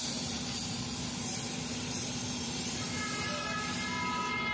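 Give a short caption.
Paint spray gun hissing steadily as compressed air and paint blast from the nozzle.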